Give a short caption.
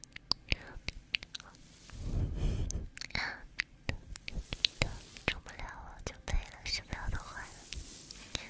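Close-up ASMR mouth sounds right on a microphone.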